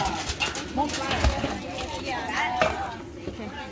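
Wooden spatula and metal skimmer knocking and scraping against a stainless steel bowl as seafood, corn and potatoes are tossed, with several short knocks.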